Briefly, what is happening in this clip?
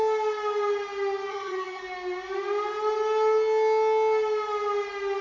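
Elektror L1 air-raid siren, a World War II-era motor siren, sounding the German civil-protection warning signal.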